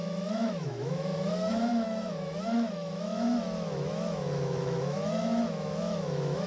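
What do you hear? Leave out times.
QAV-X FPV racing quadcopter's T-Motor brushless motors and propellers whining.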